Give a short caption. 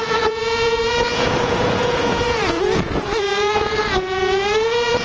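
Armattan F1-6 FPV quadcopter's motors and propellers whining in flight, heard from its onboard camera, the pitch rising and falling with the throttle and dipping sharply a few times, over a steady hiss.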